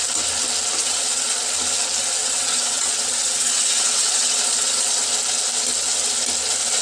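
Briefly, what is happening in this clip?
Chopped onions, tomatoes and green chillies sizzling steadily in oil in a wok while being stirred. A metal spatula now and then clicks and scrapes against the pan.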